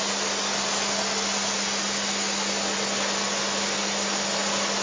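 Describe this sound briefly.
DMG MORI CMX1100V vertical machining center high-speed milling an aluminium block with a Sandvik end mill in a hydraulic holder, with coolant spraying. Its sound is a steady, even hiss over a constant low hum.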